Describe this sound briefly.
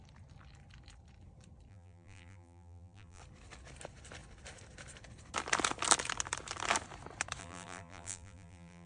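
Plastic shredded-cheese bag crinkling and rustling as cheese is shaken out over food in a pan.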